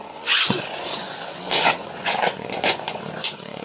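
A Beyblade Burst top is ripped from its launcher about half a second in and drops into a plastic stadium with a thump. Then two spinning tops whir and clack against each other several times.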